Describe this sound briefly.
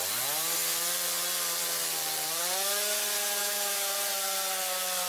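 Stihl MS 170 two-stroke chainsaw ripping lengthwise along a log in a chainsaw mini mill.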